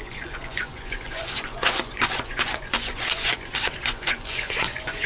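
Tarot cards being handled in the hands: soft, irregular clicks and taps as the deck is worked before a card is drawn.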